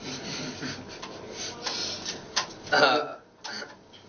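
Soft, breathy laughter from a few people, with a short voiced sound about three seconds in.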